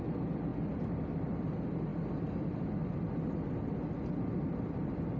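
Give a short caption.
Steady cabin noise of a jet airliner in flight: an even roar of engines and rushing air with a low drone underneath.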